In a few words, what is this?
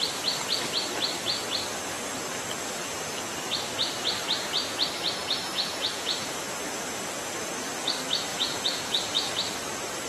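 bird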